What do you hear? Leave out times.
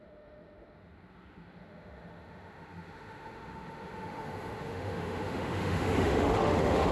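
Nankai 30000-series and 11000-series limited express electric train running through the station without stopping.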